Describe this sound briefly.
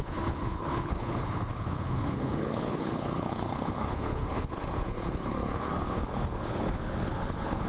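Motorcycle engine rising and falling in pitch as the rider accelerates and eases off through the bends, under heavy wind noise on the microphone.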